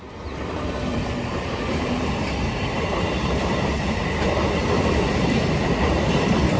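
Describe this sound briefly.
WDG4 diesel locomotive approaching with its engine rumbling and sounding its horn: two short blasts.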